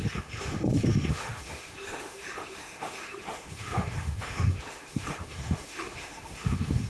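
Water buffalo being milked by hand: quick, even squirts of milk hitting the milk in a steel bucket, about two to three a second. A low thud about half a second in is the loudest sound.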